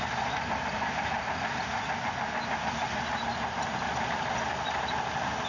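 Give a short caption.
Shantui DH17C2 crawler bulldozer's diesel engine running steadily under load as the dozer pushes sand, with scattered clanks from its steel tracks.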